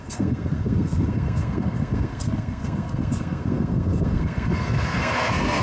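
Wind buffeting the microphone in low, irregular gusts, with a rushing sound swelling near the end.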